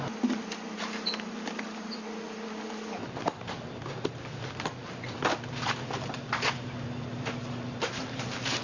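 Steady machine hum with scattered sharp clicks and knocks from about a third of the way in, from yellow plastic strapping being pulled off cardboard boxes of frozen crabs.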